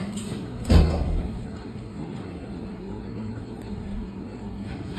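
A single dull thump about a second in, with a couple of fainter knocks later, over a faint steady hum.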